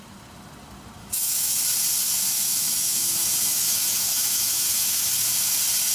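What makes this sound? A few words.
air hiss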